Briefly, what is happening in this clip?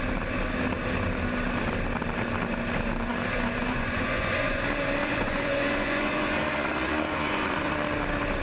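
Legend race car's Yamaha 1200 cc four-cylinder motorcycle engine at racing speed, heard from inside the cockpit.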